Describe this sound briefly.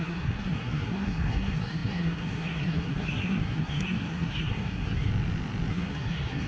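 Outdoor ambience: a steady low rumble with a faint hum.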